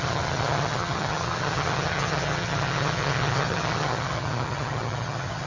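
Steady ventilation fan noise: a low hum under an airy hiss, swelling slightly in the middle.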